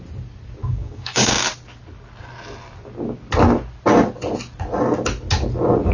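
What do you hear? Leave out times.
Hex driver backing screws out of an RC car's plastic chassis, with small clicks and scrapes.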